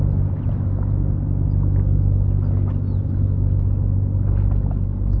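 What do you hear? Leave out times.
Steady low drone of a running engine, holding an even pitch.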